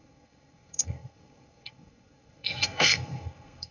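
A few short, sharp clicks at a computer, spaced apart with quiet between them; the loudest comes about three seconds in.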